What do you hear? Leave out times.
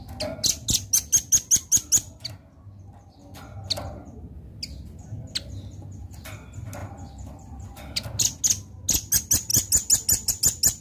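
Velvet-fronted nuthatch calling.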